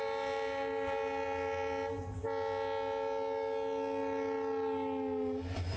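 Multi-tone air horn of an EMD WDP-4D diesel locomotive sounding two long blasts, the second sliding slightly lower in pitch. Near the end the horn stops and the low rumble of the locomotive's engine and wheels takes over as it comes close.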